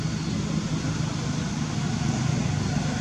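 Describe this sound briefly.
A steady low rumble with no breaks or distinct events.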